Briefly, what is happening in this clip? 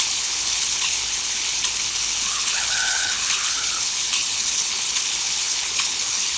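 Impact-type rain gun sprinkler running.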